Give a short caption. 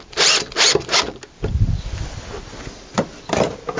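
Cordless drill-driver driving screws into a wooden board in many short bursts.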